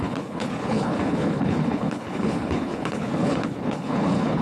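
Fireworks display: aerial shells and low-level effects bursting in a rapid, uneven series of sharp bangs, about eight in under five seconds, over a continuous rumbling din from the show.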